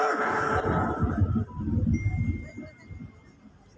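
A drill commander's shouted execution word "gerak!" over a loudspeaker, completing the dress-right command. It is followed by about two and a half seconds of many boots scuffing and stamping as the ranks dress right, fading away.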